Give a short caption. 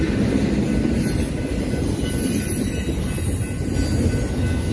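Intermodal freight train's cars rolling past at close range, steel wheels on the rails making a steady rumble and clatter.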